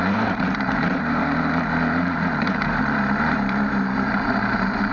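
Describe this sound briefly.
Suzuki LTR 450 quad's single-cylinder four-stroke engine being ridden hard, close up from the front bumper. Its pitch rises and drops again and again with the throttle.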